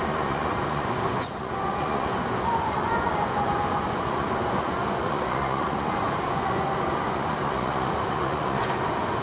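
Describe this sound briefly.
Steady, loud rumble of the twin-diesel passenger-cargo ferry Salvia Maru running its engines as it pulls away from the pier.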